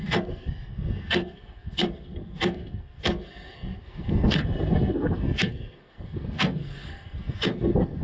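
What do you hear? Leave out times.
Cold Steel SR1 tanto-point folding knife stabbed again and again into a car's sheet-steel hood.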